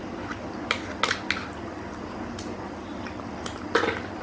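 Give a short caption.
Eating a chocolate sundae with a plastic spoon in a plastic cup.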